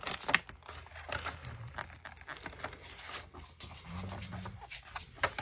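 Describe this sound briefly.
Paper pages being cut and torn out of a hardback book and handled, with rustling and crisp crackles.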